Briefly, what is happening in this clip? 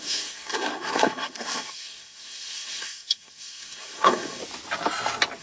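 Camp gear being handled on a wooden table.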